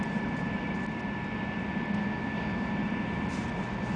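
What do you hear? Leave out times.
Shinkansen bullet train running at speed, heard inside the passenger car: a steady low rumble and rushing noise with a faint, steady high whine.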